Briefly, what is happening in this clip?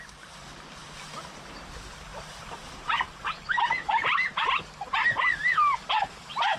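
Podenco hounds yelping in short, high, rapid barks that come in several bursts with brief lulls between, the way hounds give tongue when hunting rabbits in the cover.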